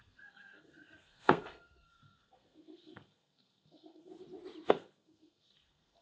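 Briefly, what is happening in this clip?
Large curved kitchen knife cutting through tomatoes and striking a wooden cutting board.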